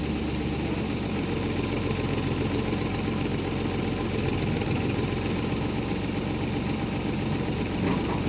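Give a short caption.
1981 Ford 555 backhoe engine running steadily while the boom and ditching bucket dig, its note shifting a little as the hydraulics take load.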